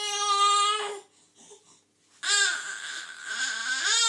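Baby crying: a high wail about a second long, then after a short pause a longer, wavering cry that runs nearly two seconds.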